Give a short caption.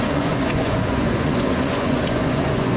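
Commercial kitchen noise: a steady hum of equipment under frequent knocks and clatter.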